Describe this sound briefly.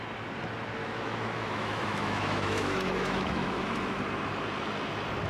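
Road traffic: motor vehicles passing by one after another, their engine notes rising and falling as they come and go.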